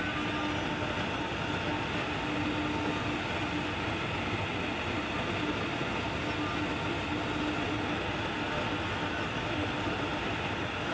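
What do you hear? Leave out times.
CNC router spindle running while a large-diameter bit mills away the top layer of a three-layer HDPE sign sheet, with the dust collection drawing air through the brush dust shoe.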